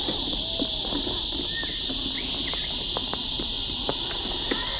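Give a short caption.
Steady, high buzzing drone of summer insects, with a few short chirps and scattered faint clicks and taps.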